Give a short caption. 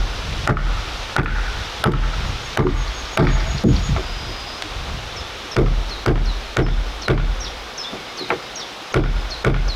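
Sharp knocks of blows struck on heavy timber.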